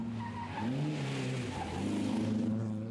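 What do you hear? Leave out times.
Honda CRX rally car passing close at speed, its engine revs rising and falling several times as the driver works the throttle and gears through a corner.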